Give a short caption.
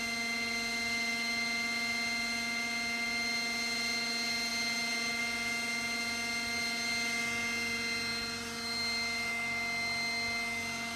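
Electric RC model Gazelle helicopter with a fenestron tail spooling up.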